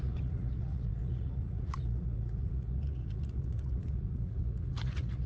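A steady low rumble, with a few faint clicks and taps as hands handle a small fish on the concrete jetty wall, one about one and a half seconds in and a couple near the end.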